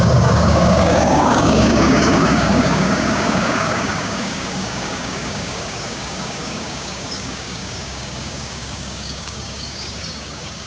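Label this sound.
vehicle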